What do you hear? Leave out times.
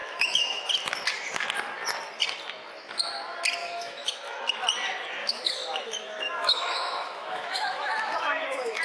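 Basketball game play on a hardwood court: the ball bouncing and other short knocks, mixed with indistinct voices of players and spectators, echoing in a large hall.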